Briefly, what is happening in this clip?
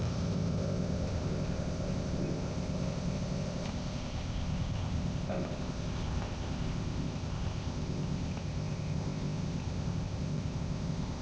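Yamaha MT-07's parallel-twin engine running on the move, its note shifting up and down with the throttle.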